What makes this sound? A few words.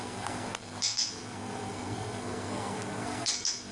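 clicker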